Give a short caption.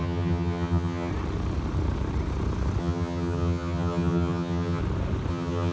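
Single-engine Cessna light plane's piston engine and propeller running as it rolls along the runway.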